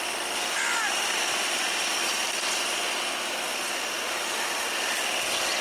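Steady rolling noise of a slow-moving passenger train's coaches running away round a curve, with a brief high-pitched call about a second in.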